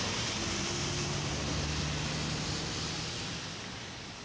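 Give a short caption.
Steady hiss of rain and traffic on wet city roads, with a low engine hum underneath.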